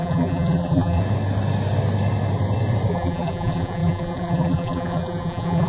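Thin wheat-flour papdi crisps sizzling and bubbling steadily as they deep-fry in hot oil in a steel kadhai, with a steady low hum underneath.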